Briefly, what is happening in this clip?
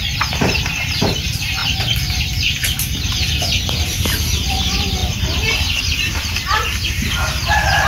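Chickens clucking repeatedly.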